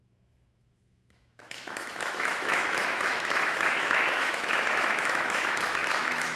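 A hush, then audience applause breaks out suddenly about one and a half seconds in and keeps going steadily: clapping at the end of a solo classical guitar piece.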